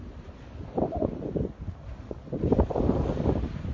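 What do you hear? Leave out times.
Strong wind buffeting the microphone in gusts.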